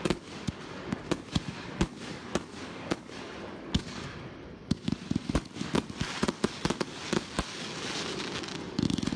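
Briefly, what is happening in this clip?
Fireworks going off: a rapid, irregular crackle of sharp pops and bangs.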